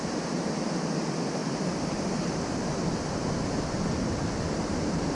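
Small waterfall pouring into a pool: a steady, even rushing of water.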